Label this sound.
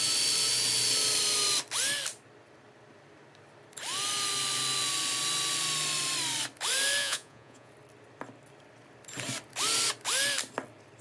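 power drill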